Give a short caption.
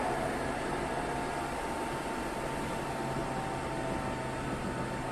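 Tokyo Metro 03 series armature-chopper electric train heard from inside the car as it slows. A steady whine at one fixed pitch holds throughout, while the motor whine falls steadily in pitch as the speed drops.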